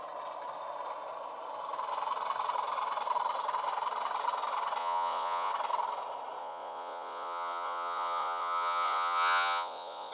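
Class 20 diesel locomotive sound played by an ESU LokSound HiFi decoder through the model's small speaker: the engine running with a whine that falls in pitch as the model slows. It grows louder near the end, then cuts off sharply just before the loco stops.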